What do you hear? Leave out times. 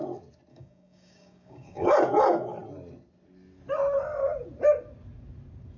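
A dog barking in separate bursts.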